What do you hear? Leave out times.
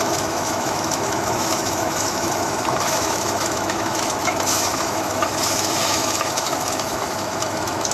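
Lamb pieces sizzling and crackling steadily as they sear and brown in a hot enamelled cast iron pot.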